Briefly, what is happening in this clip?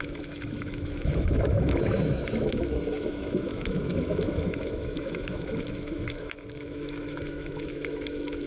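Muffled underwater noise heard through a submerged camera: a constant low rumble of water, with two louder rushing, bubbling bursts and scattered sharp clicks and knocks.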